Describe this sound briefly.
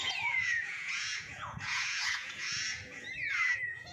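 Birds calling from an aviary.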